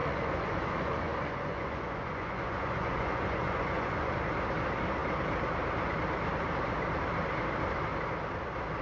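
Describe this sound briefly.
DD51 diesel-hydraulic locomotive with its twin diesel engines idling close by, a loud, steady drone.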